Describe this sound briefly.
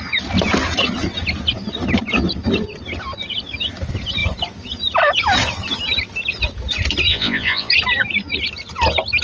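Grey francolin (teetar) chicks calling continuously with rapid, high-pitched chirps. Several times there are louder bursts of rustling and scratching in loose soil.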